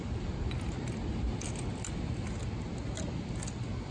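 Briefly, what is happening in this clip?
Scattered small clicks, taps and rattles of hands handling diecast scale-model garbage trucks and their toy trash carts, over a low steady background rumble.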